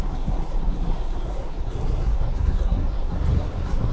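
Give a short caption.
Steady low rumble of a moving bus's engine and road noise, heard from inside the bus.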